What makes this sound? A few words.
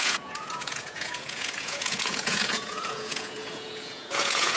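dry leaves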